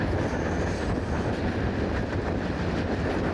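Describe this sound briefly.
Passenger train's wheels running on the track at speed: a steady rumble with the clickety-clack of rail joints.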